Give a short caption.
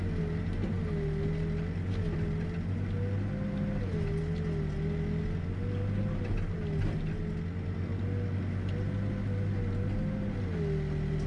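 Backhoe's diesel engine running under load, heard from inside the cab, with a whine whose pitch keeps dipping and rising as the boom and bucket dig a footing trench.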